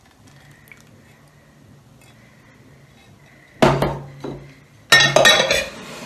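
Glass and stainless-steel mixing bowls clinking and clattering: a sharp ringing knock about three and a half seconds in, a smaller one just after, then a rattling clatter of several quick knocks a second later.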